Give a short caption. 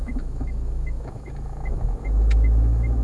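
Low rumble of a car's engine and road noise heard from inside the cabin while driving, swelling louder in two long stretches.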